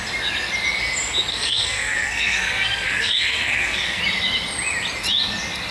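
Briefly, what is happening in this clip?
Dense outdoor chorus of birdsong: many birds giving short, quick chirps and trills over and over, over a steady background hiss.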